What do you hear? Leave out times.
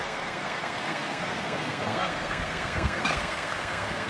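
Steady rush of splashing water from a floating pond aerator.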